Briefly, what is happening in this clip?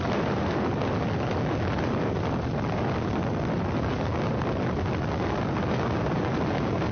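Steady running noise of a High Speed Train (InterCity 125) at speed, heard from on board: a loud, even rumble of wheels on rails with a rushing, wind-like hiss.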